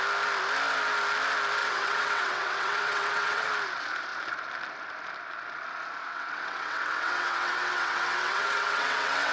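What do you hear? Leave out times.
360 sprint car's V8 engine heard from inside the open cockpit while lapping a dirt oval.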